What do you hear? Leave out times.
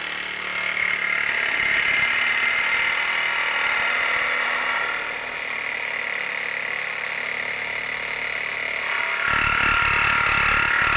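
Compact cordless reciprocating saw with a metal-cutting blade sawing through a thick square steel tube: the saw starts at once and runs without a break.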